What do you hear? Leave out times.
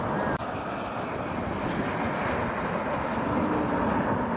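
Distant jet noise from the Blue Angels' F/A-18 Super Hornets flying a formation pass with smoke on, a steady rushing roar.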